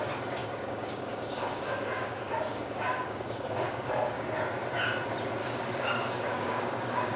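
LG front-loading washing machine running mid-cycle: a steady hum with many short, high squeaks and a few clicks scattered over it.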